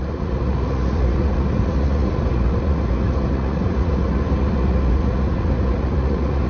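Car engine and road noise heard from inside the cabin as the car pulls out of a parking space and drives slowly, a steady low rumble that rises slightly about half a second in.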